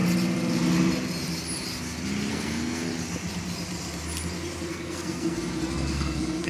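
Off-road 4x4's engine running at low speed, its revs rising and falling as it is driven over rough dirt.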